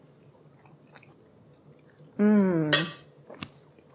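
A woman quietly chewing a mouthful of soft baked stuffed zucchini, then humming a single falling "mmm" of enjoyment about two and a half seconds in. A couple of light clicks follow.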